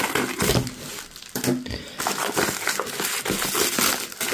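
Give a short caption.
Parcel packaging being torn and crinkled by hand as it is opened, in irregular rustles and crackles with short pauses.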